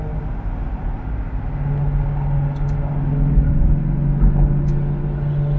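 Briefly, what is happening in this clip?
Aston Martin's engine drone and road rumble heard from inside the cabin while cruising in traffic.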